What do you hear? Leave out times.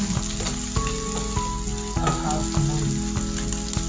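An egg omelette frying in hot oil in a non-stick frying pan, sizzling steadily, with small scrapes and taps of a wooden spatula as it is turned and lifted.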